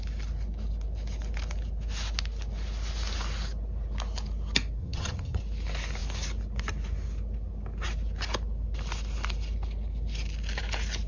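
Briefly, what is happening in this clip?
Paper handled close to the microphone: die-cut paper pieces and cards rustling and sliding against each other as they are tucked into paper pockets, in many short scratchy strokes.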